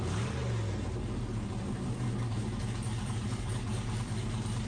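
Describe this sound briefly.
C6 Corvette's V8 running with the turbo not yet mounted, so the exhaust leaves straight through the new manifolds and open turbo inlet. It is run loud to blow debris out of the fresh pipework before the turbo goes on. It idles steadily with two brief revs.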